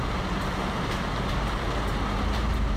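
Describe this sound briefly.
Cummins L9 diesel engine of an Alexander Dennis Enviro500 MMC double-decker bus heard from inside, its hum rising in pitch as the bus pulls away and falling as it eases off, steady in between. Tyre and road hiss from the wet road runs underneath.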